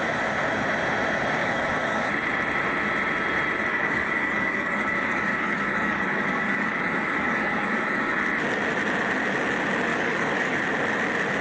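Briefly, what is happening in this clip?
Helicopter cabin noise in flight: the steady rush and whine of the turbine engine and rotor. The tone shifts abruptly a few times along the way.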